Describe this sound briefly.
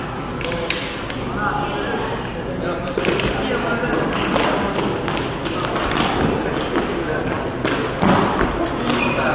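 Foot-shuttlecock rally: a few sharp kicks of the shuttlecock and players' footsteps on the sports-hall floor.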